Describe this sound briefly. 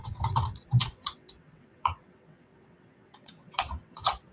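Computer keyboard typing in several short bursts of keystrokes separated by pauses.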